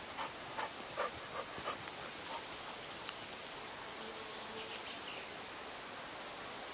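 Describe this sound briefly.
Short breathy puffs blown into a smouldering bundle of damp tinder to raise a charcloth ember to flame.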